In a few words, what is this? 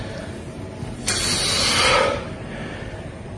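breathing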